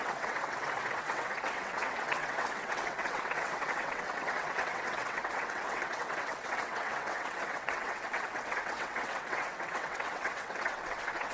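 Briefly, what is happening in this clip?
Audience applauding steadily in a hall, a dense, even clapping that keeps going at the close of a percussion performance.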